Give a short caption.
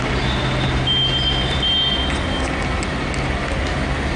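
Low steady rumble of a helicopter flying at a distance.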